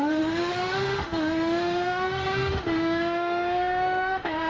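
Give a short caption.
Porsche 997 GT3 rally car's flat-six engine at full throttle.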